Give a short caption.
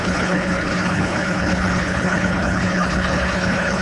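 2013 JLG G9-43A telehandler's diesel engine running and revving as the machine is driven.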